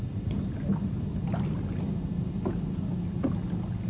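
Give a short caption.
Small wooden boat being poled off from a jetty.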